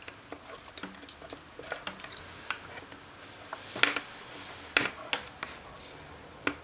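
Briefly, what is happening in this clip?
Light, irregular clicks and taps of a small circuit board and component leads being handled on a table during soldering.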